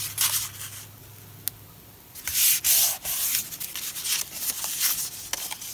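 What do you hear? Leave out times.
Paper and card stock sliding and rustling as sheets are picked up, moved and laid down, in a string of short brushing sounds.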